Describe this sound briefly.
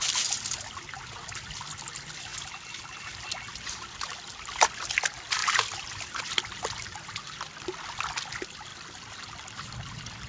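Shallow woodland stream trickling over stones, a steady low water sound, with a few brief splashes as puppies' paws move in the water.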